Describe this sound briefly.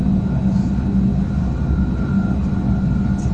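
Steady low hum and rumble from a Serbian Railways series 413/417 Stadler FLIRT electric train standing at the platform with its doors open, with a faint thin tone above it.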